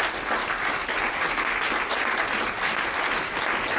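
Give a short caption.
Audience applauding steadily with dense, even clapping.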